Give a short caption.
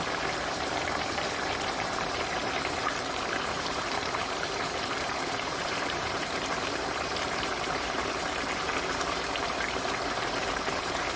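Jamaican fricassee chicken in its thick brown gravy simmering in a pan, a steady bubbling with small pops, as it finishes cooking.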